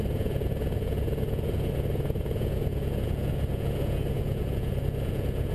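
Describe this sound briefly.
Helicopter in flight heard from inside the cabin: the rotor and engine run steadily, a constant loud low drone with faint steady high tones above it.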